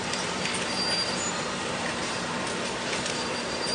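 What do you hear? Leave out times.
Liebherr R944C excavator working a pile of fire rubble: its engine runs at a steady hum under the scrape and clatter of debris.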